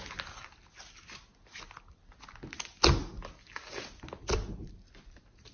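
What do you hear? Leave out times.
Glossy slime being squeezed, stretched and folded by hand. It makes irregular sticky clicks, pops and crackles as air pockets in it burst and its surface tears apart.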